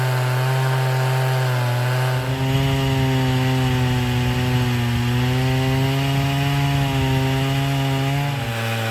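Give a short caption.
Two-stroke chainsaw running at full throttle in an Alaskan chainsaw mill, ripping a board lengthwise from a log. The engine note holds steady.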